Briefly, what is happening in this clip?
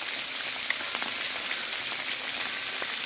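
Steady rain falling on leaves, branches and the forest floor, an even hiss with a few sharp ticks scattered through it.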